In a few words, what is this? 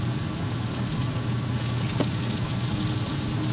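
frying pan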